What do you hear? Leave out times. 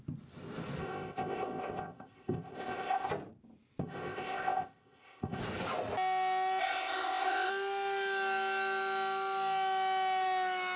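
Electric palm sander running on plywood with a steady motor hum, its pitch shifting slightly a few times.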